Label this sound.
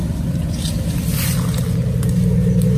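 rumble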